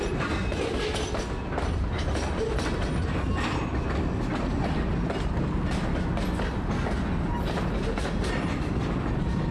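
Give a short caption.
Norfolk Southern freight train's cars rolling past with a steady rumble and wheels clicking over the rail joints.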